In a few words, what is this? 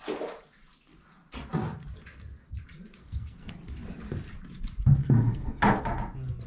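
broom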